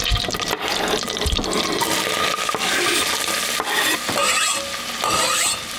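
Diced onion sizzling as it is scraped off a wooden cutting board into melted butter in a stainless steel pot and stirred, with several sharp clicks of the knife and board against the pot.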